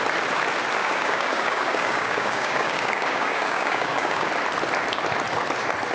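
Audience applauding steadily, a dense even clatter of many hands clapping, cut off abruptly at the end.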